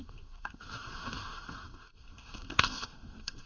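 Close-miked soft taps, rustles and small knocks of hands handling grilled tortilla wraps and fries on a wooden board, with one sharper, louder crackle about two and a half seconds in.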